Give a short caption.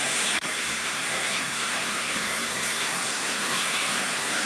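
Model railway trains running on sectional track: a steady whirring hiss of small electric motors and wheels rolling over the rails, with faint fine clicking.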